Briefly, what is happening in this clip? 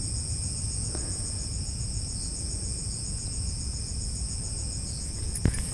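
Crickets chirping steadily in a fast, high-pitched pulsing trill.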